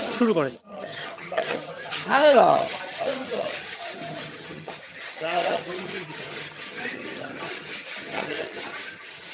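A steady rubbing, scraping noise with faint, indistinct voices behind it, broken by a brief drop-out about a second in.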